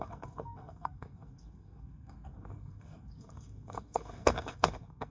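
Small plastic jar and its lid being handled by a child's hands: scattered light clicks and knocks, with a louder pair of knocks about four and a half seconds in.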